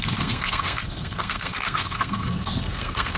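Scissors cutting through a cardboard tube with a paper template glued to it, a series of short, irregular snips.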